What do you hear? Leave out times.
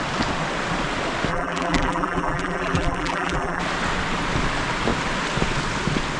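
A steady rush of wind over a hiker's footsteps on a stone trail.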